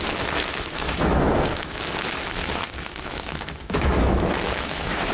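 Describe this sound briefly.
Blocks of gym chalk (magnesium carbonate) snapping and crumbling in bare hands: dense crackling crunches as chunks break.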